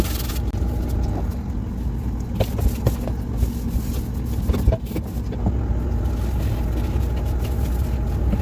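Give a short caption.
A cloth rag wiping and scrubbing the plastic inside of a refrigerator, with a few short scrapes of the cloth, over a steady low hum.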